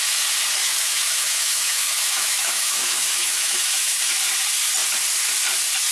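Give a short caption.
Bitter melon, pork and tofu sizzling steadily in a frying pan.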